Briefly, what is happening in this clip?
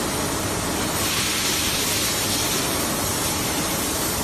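Metal band saw running.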